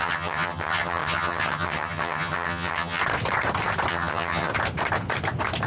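A small group of people applauding, many quick overlapping hand claps.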